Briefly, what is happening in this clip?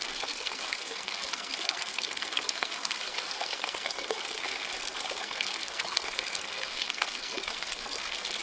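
Close-up of a small stream of river water trickling and splashing over rock into a narrow channel: a dense, steady splashing.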